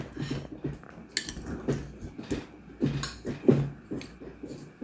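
Metal chopsticks clicking and scraping against a glass food container while picking up kimchi: a few light, separate clicks.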